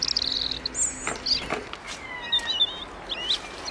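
Birds chirping and whistling: a quick run of repeated notes falling in pitch in the first second, then scattered short chirps and warbles.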